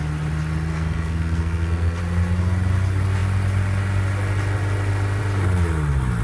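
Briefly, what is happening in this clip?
Exhaust note from the tailpipe of an Acura RSX's K20A2 2.0-litre four-cylinder through a Comptech exhaust, held at a steady raised rev of about 3,000 rpm.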